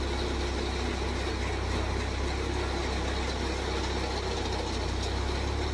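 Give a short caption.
Farm tractor's diesel engine running steadily, driving a tractor-mounted post hole auger boring into the soil.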